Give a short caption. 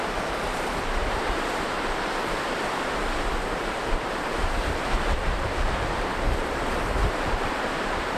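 Grand Falls of the Little Colorado River running muddy.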